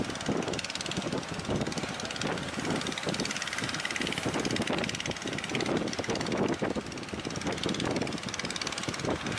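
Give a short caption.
Small fishing-boat engines running steadily amid waves breaking in rough surf.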